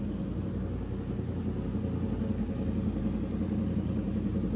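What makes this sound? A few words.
motorcycle exhaust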